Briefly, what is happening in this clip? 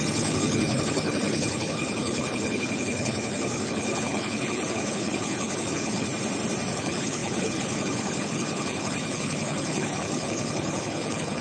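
Computerised heating-wire sewing machine running: a steady mechanical whirr from the sewing head and its drives.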